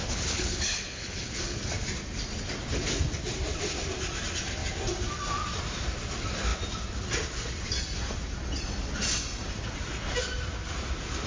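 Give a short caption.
Union Pacific manifest freight train's boxcars and covered hoppers rolling past at close range: a steady low rumble with irregular wheel clicks and clanks over the rail joints.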